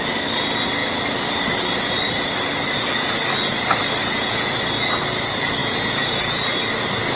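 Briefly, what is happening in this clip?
Steady, high-pitched night chorus of insects and frogs, with a few faint knocks.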